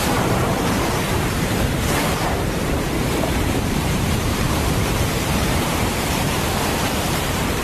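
Heavy, torrential rain falling in a steady, dense hiss.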